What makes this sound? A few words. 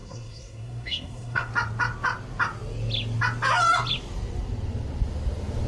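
chicken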